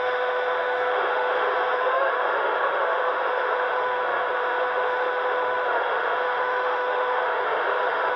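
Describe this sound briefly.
Onboard sound system of a Broadway Limited HO-scale GG1 electric locomotive model, heard through its small speaker.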